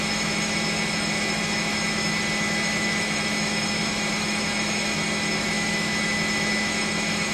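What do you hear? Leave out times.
Steady drone of a helicopter's turbine engine and rotor, heard from inside the aircraft: a low hum with a steady high whine over it.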